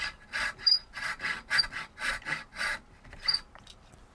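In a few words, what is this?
hand saw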